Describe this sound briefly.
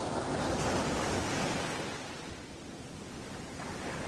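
Caribbean surf breaking and washing up a sandy beach.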